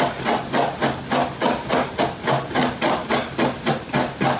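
Quick, rhythmic strokes of a brush scraping through thick natural hair, about three a second, as the hair is teased (backcombed).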